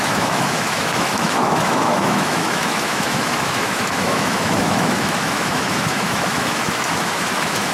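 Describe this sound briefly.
Steady rain falling.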